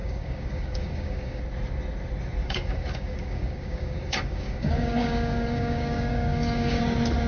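Two sharp clicks as the ignition is switched off and back on. About four and a half seconds in, a steady electric hum starts on the stalled EFI system once the power comes back.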